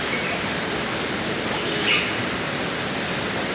Parque da Cantareira - Núcleo do Engordador - Trilha do Macucu - iii
register of activity
19 December, ~14:00